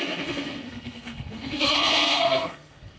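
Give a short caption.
Totapuri goats bleating.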